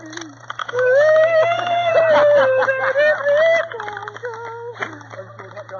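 A man singing in a high voice: one long, wavering sung note that runs from about a second in to about four seconds, then a shorter, lower note near the five-second mark.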